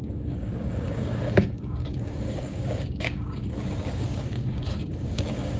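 A paper plate being turned on a wooden tabletop, a soft scraping with a sharp knock about one and a half seconds in and a few lighter ticks later.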